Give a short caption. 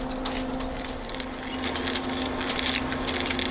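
Lathe running with a steady hum while a 1-5/8-inch taper-shank twist drill cuts into a spinning steel hydraulic rod.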